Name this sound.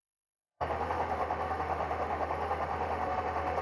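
motorcycle engine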